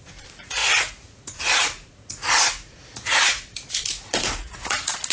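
Shrink-wrapped cardboard card boxes scraping and rubbing against each other as they are slid into a stack: four swells of scraping about a second apart, then a few sharp clicks and crinkles of the plastic wrap near the end.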